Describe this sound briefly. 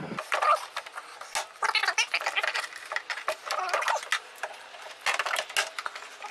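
Irregular clicks and rattles of hard plastic as the Jeep Renegade's inner door panel and its trim clips are handled.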